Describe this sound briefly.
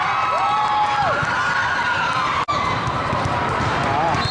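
Busy indoor volleyball hall: players' and spectators' voices, with a volleyball bouncing on the court floor.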